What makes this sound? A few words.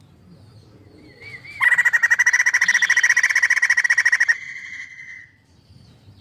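laughingthrush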